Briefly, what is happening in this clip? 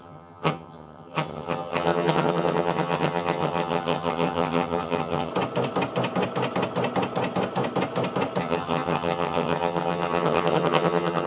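Brother computerized embroidery machine: a few separate clicks.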